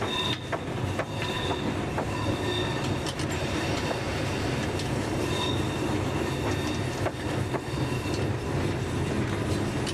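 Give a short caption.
Ferkeltaxe diesel railbus running along a single-track branch line, its engine and running gear making a steady drone. High-pitched wheel squeal comes and goes as it takes the curve.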